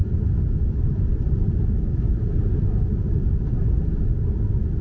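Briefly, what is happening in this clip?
Steady low rumble of cabin noise inside a Boeing 747-8 on approach, from the engines and the airflow over the extended flaps.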